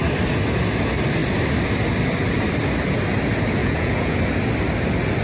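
River water rushing steadily, a constant even noise with no breaks.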